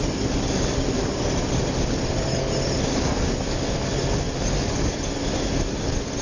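Triumph Street Triple 765 RS inline-three engine running at a steady cruise of about 90 km/h, with loud wind rush over the microphone.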